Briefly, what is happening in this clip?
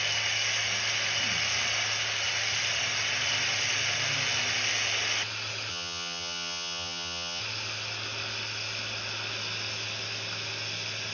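Whine of small electric motors and gearboxes on radio-controlled model trucks and a model tractor working. It runs steadily.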